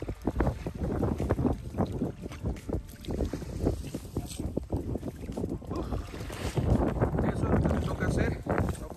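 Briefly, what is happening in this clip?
Strong wind buffeting the microphone in irregular gusts, over water lapping and splashing as a person moves about in the water.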